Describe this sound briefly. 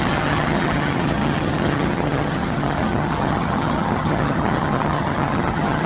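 Keeway Superlight 125's small V-twin engine running at a steady cruise, its note held even, under wind noise on the microphone and road noise.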